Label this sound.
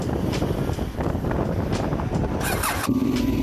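motorcycle engine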